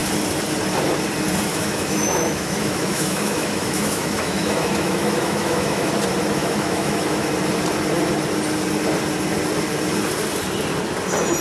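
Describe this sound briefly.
Automatic hand towel paper cutting machine running with a steady mechanical drone and rattle, broken by occasional sharp clanks.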